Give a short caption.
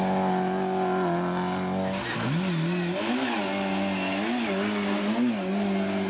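Lada saloon rally cars driven hard at speed, one after another.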